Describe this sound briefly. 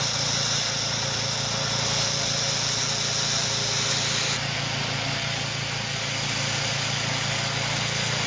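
Small petrol engine of a walk-behind rotary mower running steadily under load as it cuts through long rough grass.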